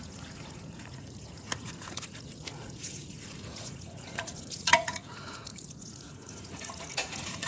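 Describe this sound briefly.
Steel wool scrubbing a small sheet-metal engine fuel tank on wet paving while a garden hose sprays water over it.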